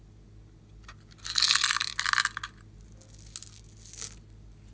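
Small plastic beads and sprinkles being poured out of a container onto slime in a glass dish: a rattling pour of about a second, then two shorter, quieter ones.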